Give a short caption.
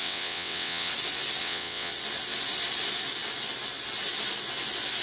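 Lincoln Magnum 250LX spool gun MIG welding one-inch aluminum, the arc running as a steady, dense hiss and crackle while a multi-pass bead is laid. It runs at about 425 inches a minute of wire at 25 volts, electrode positive.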